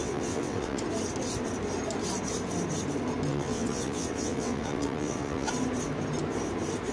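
Fingers rubbing oil over the inside of an aluminium bowl, greasing it to bake a cake in: a steady rubbing with light ticks throughout.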